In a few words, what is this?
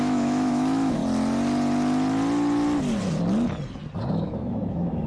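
race car engine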